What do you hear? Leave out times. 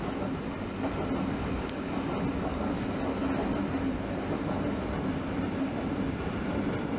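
Freight train of loaded container flat wagons rolling past close by: a steady, loud rumble and clatter of steel wheels on the rails.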